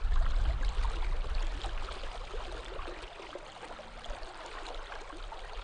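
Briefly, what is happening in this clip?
Steady rush of river current over a riffle, with an uneven low rumble underneath.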